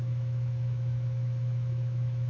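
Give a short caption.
A steady low hum, one unchanging low tone with a faint higher tone above it, and nothing else.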